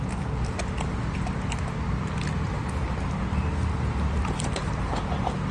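German Shepherd chewing and gnawing a raw meaty bone: wet chewing with scattered sharp crunches and cracks as the teeth work the bone, the loudest crack about four and a half seconds in.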